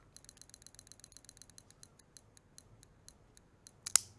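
Rapid clicking as a brass pocket watch is turned like a dial in the lock recess of a wall safe, the clicks spacing out as it turns. One much louder, sharp click comes near the end.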